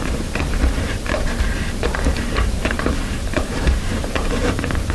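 Hobby knife blade scoring along the moulded groove of a plastic model-rocket nose cone to cut off its shoulder: faint, irregular small scratches and clicks as the blade catches in the plastic.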